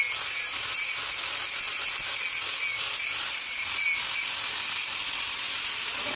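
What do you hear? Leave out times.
Handheld angle grinder grinding the metal of a motorcycle gear shift lever.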